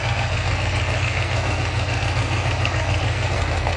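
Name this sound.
dredge engine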